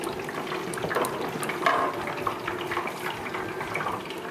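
Hot oil bubbling and crackling steadily in a Butterball electric turkey fryer, with a whole turkey freshly lowered in: the moisture in the bird boiling out into the oil.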